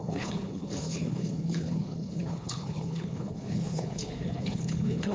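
Eating by hand: soft squelching of fingers mixing rice and prawn curry on a plate, with chewing and scattered small mouth clicks, over a steady low hum.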